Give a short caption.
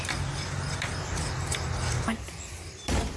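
Knocks on the weathered wooden boards of a backyard playset: a few faint taps.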